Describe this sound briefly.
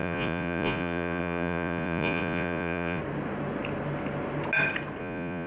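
Eating sounds.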